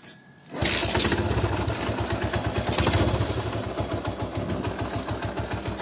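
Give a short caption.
Binter Merzy KZ200 motorcycle's single-cylinder four-stroke engine being started.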